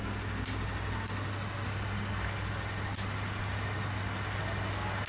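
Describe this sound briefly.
A few sharp, irregular clicks as a small plastic rocker switch is pressed into a hole in a PVC pipe and the pipe is handled, over a steady low hum.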